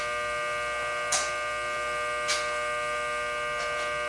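Steady electrical hum of idling machine-shop equipment, with a sharp tick about every second or so, four in all.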